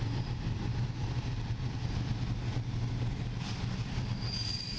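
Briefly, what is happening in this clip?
TLK passenger train pulling out of a station, heard from its last carriage: a steady low rumble of the running gear.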